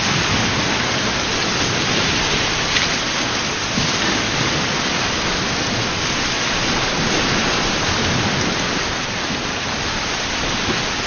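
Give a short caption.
A nature ambience of steady rushing water, with a low rumble underneath that swells and eases.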